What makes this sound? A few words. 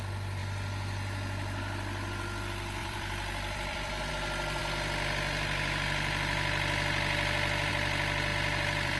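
air compressor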